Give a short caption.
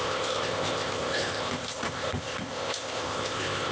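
Small electric drum coffee roaster running with a steady hum, with scattered clicks of coffee beans moving in the machine and its cooling tray.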